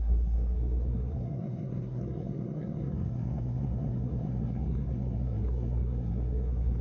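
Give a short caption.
2016 Ford Mustang's 3.7 L Cyclone V6 with Flowmaster Outlaw mufflers and an X-pipe, idling just after start-up.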